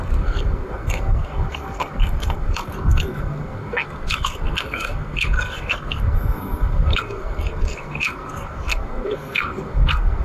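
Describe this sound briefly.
Chewing of a grilled Cambodian beef sausage (tongmo), minced beef in a beef-intestine casing: irregular wet mouth clicks and smacks throughout.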